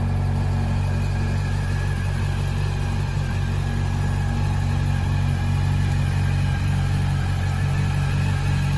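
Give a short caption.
Honda CB400 Super Four VTEC Revo's inline-four engine idling steadily, with no revving.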